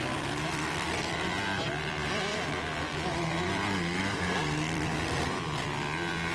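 Several motocross bikes running on a dirt track at once, their engines revving up and falling back as they overlap, none of them standing out for long.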